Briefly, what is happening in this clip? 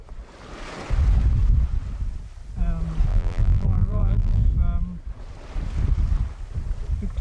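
Wind buffeting the microphone in gusts with a heavy rumble, over the wash of choppy open sea around a small sailing yacht.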